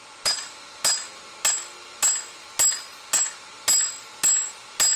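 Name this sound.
hammer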